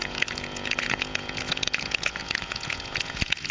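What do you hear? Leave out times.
Heavy rain spattering on the camera as dense, rapid ticking, over a Ducati Hypermotard's L-twin engine running under way.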